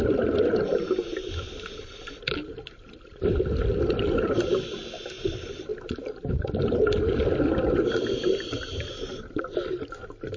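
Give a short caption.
Scuba diver breathing underwater through a regulator: a short hiss on each inhale.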